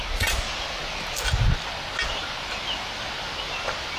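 A few short, sharp clicks and a dull low thump about one and a half seconds in, over a faint steady background.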